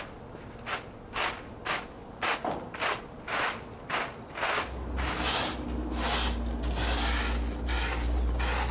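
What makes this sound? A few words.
broom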